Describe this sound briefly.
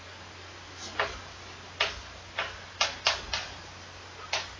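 Chalk on a chalkboard: about nine short, irregular taps and strokes.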